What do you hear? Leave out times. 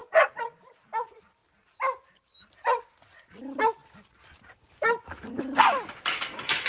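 Dogs barking in quick runs of short barks, over and over.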